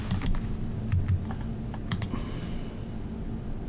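A few faint, scattered computer keyboard keystrokes, most in the first half.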